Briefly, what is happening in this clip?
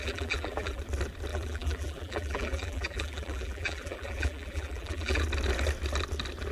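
Mountain bike riding over a dirt singletrack, heard through an action camera.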